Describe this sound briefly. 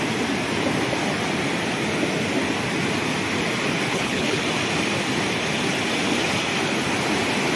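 Muddy floodwater from a rain-swollen hill stream rushing steadily in a continuous loud wash. It is the sound of a flash flood after very heavy rain.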